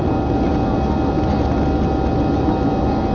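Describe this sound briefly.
Steady jet engine and airflow noise heard inside an Airbus A320-family airliner cabin in flight: a constant deep rush with a couple of thin, steady whining tones riding on it.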